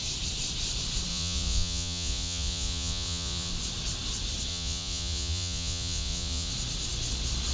新龍公園, Da'an District - Cicadas cry and Bird calls
in the Park, Cicadas cry, Bird calls, Traffic Sound
Da’an District, Taipei City, Taiwan